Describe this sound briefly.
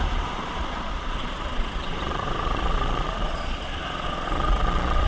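Go-kart driven around an indoor track from its own seat: its motor's whine slowly rising and falling with the throttle through the corners, over a heavy low rumble.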